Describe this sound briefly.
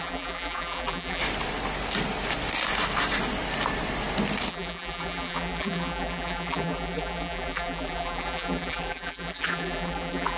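Knife and fork cutting fried cireng (tapioca fritters) on a wooden cutting board and a ceramic plate: irregular scrapes and taps of metal on wood and china, in scattered clusters.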